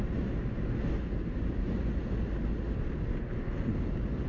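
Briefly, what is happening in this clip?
Honda PCX 160 scooter's single-cylinder engine and belt drive running hard at highway speed, around 100 to 113 km/h, fitted with an aftermarket high-speed pulley set. The steady engine drone is mixed with a heavy, even rush of wind and road noise.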